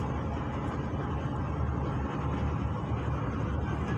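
A fishing boat's engine running steadily, a continuous low rumble that carries on without a break.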